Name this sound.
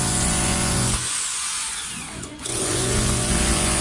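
rotary hammer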